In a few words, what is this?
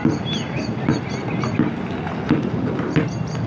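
basketball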